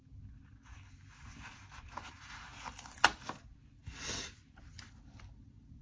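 A paper sticker peeled from its backing sheet and pressed onto a planner page, with light rustling of paper. A sharp tap comes about three seconds in, and a short rustle just after four seconds.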